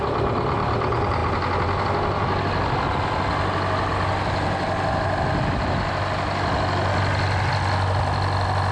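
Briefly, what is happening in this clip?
GM 4-71 supercharged two-stroke diesel ("Screaming Jimmy") running with no load just after starting on a freshly filled secondary fuel filter.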